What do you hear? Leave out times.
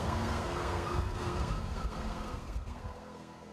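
A vehicle engine running hard.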